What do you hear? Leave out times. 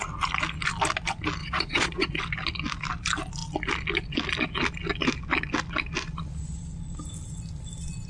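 Close-miked chewing of a mouthful of soy-sauce-marinated raw shrimp and rice: a dense run of wet smacks and small mouth clicks that goes on steadily.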